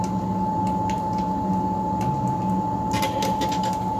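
A pellet-stove exhaust fan running steadily on a homemade downdraft gasification boiler, a constant hum with a high whine, drawing air through the freshly lit burner as it starts firing. A few faint ticks about three seconds in.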